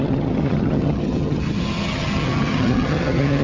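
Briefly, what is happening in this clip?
BMW S1000-series motorcycle's inline-four engine pulling through the gears, its pitch rising and dropping again and again, under heavy wind rush on a helmet-mounted microphone.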